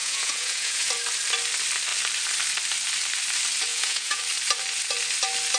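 Chicken breast and sliced vegetables sizzling steadily on a hot barbecue plate. A spatula turns and scrapes through the vegetables, adding many light clicks and short scraping tones, more of them in the second half.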